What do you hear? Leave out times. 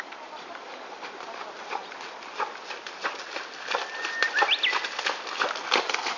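Thoroughbred horse trotting on a sand arena, its hoofbeats thudding in a steady two-beat rhythm.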